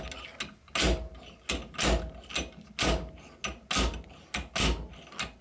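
Slide hammer being slammed again and again, roughly once a second: about six hard metallic blows, each followed by a lighter clack as the weight is drawn back. It is pulling on a screw driven into the cast-metal core of a Zeta padlock held in a vise, to force the core out. After the last blow near the end, the screw pulls free of the core.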